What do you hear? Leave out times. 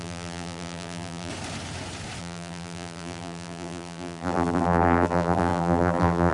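Two long rolls of thunder over a steady hiss of falling sleet.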